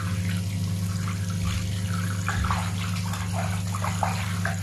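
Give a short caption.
Bath water splashing around a ferret in a bathtub.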